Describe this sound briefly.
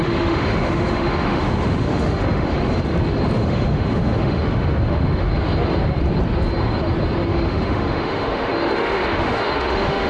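Jet airliner engines running at idle: a steady loud rush with a constant droning tone and a thin high whine.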